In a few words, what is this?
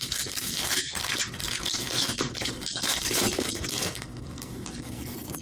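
card pack wrapper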